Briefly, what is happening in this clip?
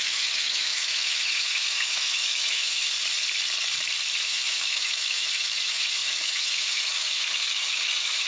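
Hot oil sizzling steadily in a frying pan.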